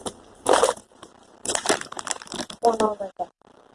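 A plastic snack bag crinkling as it is handled, in a few short bursts with sharp clicks between them. A brief voice sound comes near the end.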